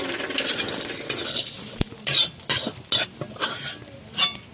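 Cumin seeds sizzling in a little oil in a metal kadai, the sizzle fading over the first second or two. Then a metal stirrer scrapes and taps against the pan in a string of sharp clicks.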